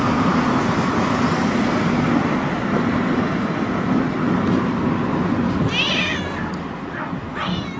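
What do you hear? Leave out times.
A cat meowing in a moving car, heard over steady road noise.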